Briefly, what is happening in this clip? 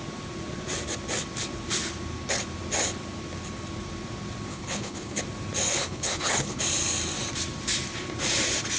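Graphite pencil scratching on sketchbook paper, faintly: short separate strokes.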